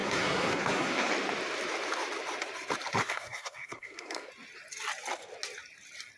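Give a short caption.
Knife blade scraping the scales off a whole fish.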